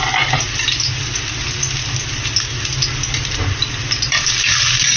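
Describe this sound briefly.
Chopped garlic frying in oil in a wok.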